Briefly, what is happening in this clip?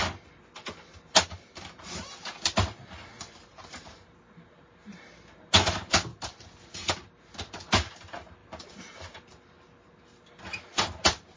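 Paper trimmer cutting cardstock into small pieces: sharp clicks and snaps from the blade carriage and the card, with scraping as the strip is slid into place.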